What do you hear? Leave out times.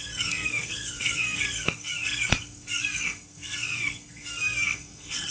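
Hawks squawking.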